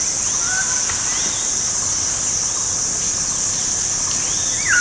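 Steady high-pitched chorus of forest insects, with short whistled bird calls over it and one louder falling bird call near the end.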